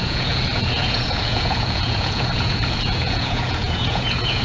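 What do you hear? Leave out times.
Water trickling at a backyard koi pond.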